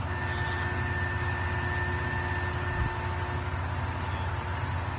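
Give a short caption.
Stone slinger truck's conveyor running and throwing drain rock.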